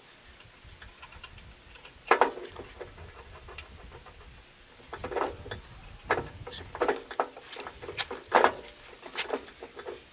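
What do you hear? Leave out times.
Irregular clinks and knocks of steel tools and bolts being worked on a Bush Hog Model 305 rotary cutter's gearbox fittings.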